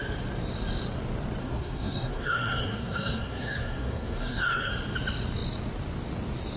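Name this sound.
toucan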